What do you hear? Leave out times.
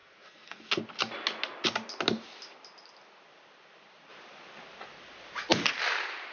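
Scoped Springfield Armory 2020 Rimfire bolt-action rifle firing .22LR.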